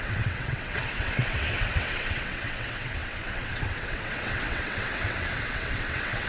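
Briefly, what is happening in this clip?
Steady rush and hiss of water streaming along a sailing yacht's hull as it races under sail, with wind buffeting the microphone in an uneven low rumble.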